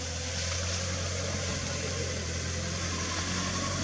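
A motor running steadily: a low, even hum over a constant hiss, growing a little louder about half a second in.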